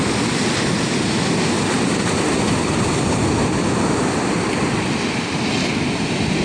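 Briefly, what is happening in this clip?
Sea surf breaking and washing up a beach.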